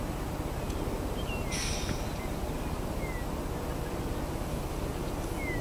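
Outdoor ambience: a steady low hiss with a few short, falling bird chirps scattered through it, and a brief higher hissing sound about one and a half seconds in.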